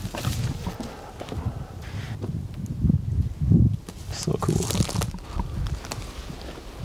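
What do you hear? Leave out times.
Footsteps and rustling through dry grass and weeds, with irregular low knocks and scuffs as people walk outdoors.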